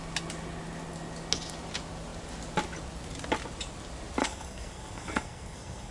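Scattered drips of leftover rainwater falling from wet trees after a downpour: sharp, irregular ticks about once a second over a steady hiss. A low hum stops about two and a half seconds in.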